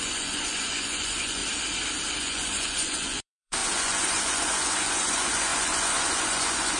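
Cherries and sugar sizzling and bubbling in a pan on the stove, a steady soft hiss as the sugar melts and the cherries release their juice. There is a brief dropout about three and a half seconds in.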